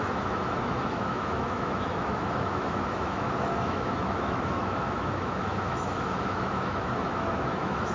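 Steady, distant traffic roar from the surrounding urban area at dawn, with a bird chirping briefly a few times.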